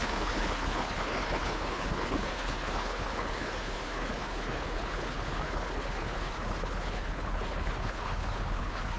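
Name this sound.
creek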